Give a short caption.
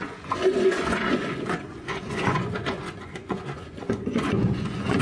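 Steel snowplow mounting frame being worked into the plow hitch under a Deutz-Allis 1918 Ultima garden tractor.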